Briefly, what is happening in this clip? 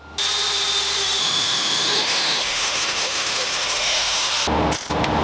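Power tools running in short cut-together clips.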